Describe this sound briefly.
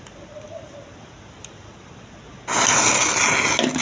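A row of wooden matches flaring one after another as the flame runs along their heads.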